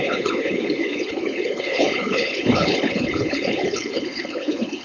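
Water splashing and sloshing as a person swims and wades in a shallow stream, louder for a moment about two to three seconds in.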